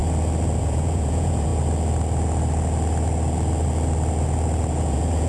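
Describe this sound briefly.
Piper Archer's four-cylinder Lycoming O-360 engine and propeller droning steadily at cruise power, heard inside the cabin.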